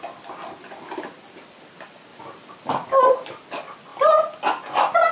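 A dog whining in short pitched calls, three times in the second half, with faint light clicks before them.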